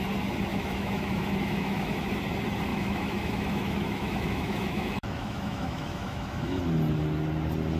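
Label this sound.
fire engine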